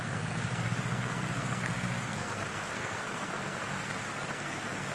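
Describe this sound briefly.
Floodwater rushing through a street in heavy rain.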